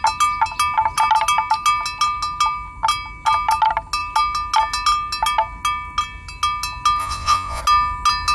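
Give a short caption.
Livestock bell on a grazing water buffalo clanking irregularly as the animal moves its head to graze, in runs of rapid strikes broken by short pauses.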